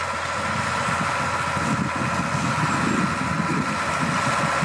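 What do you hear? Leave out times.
New Holland TS115 tractor's diesel engine running steadily as the tractor pulls a working power harrow through the soil.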